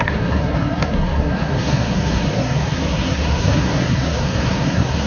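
Steady low rumble and hiss of kitchen background noise from gas burners lit on the stove and the cooker hood above them.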